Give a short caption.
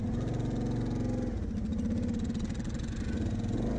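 Kawasaki KFX 700 V-Force quad's V-twin engine running and revving, heard from on board. Its pitch rises and falls repeatedly as the throttle opens and closes over the sand track.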